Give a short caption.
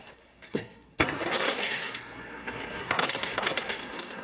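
Refrigerator door ice dispenser dropping ice into a studded tumbler.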